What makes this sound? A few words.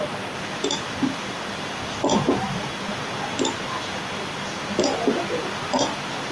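computer mouse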